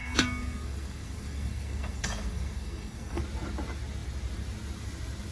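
A metal ladle knocks twice against the rim of a metal cooking pot, ringing briefly. The pot of chicken stew then simmers and hisses steadily over a wood fire, with a few faint knocks.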